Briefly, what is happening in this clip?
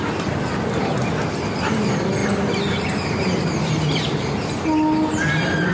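Outdoor ambience of small birds chirping on and off, over a low background murmur.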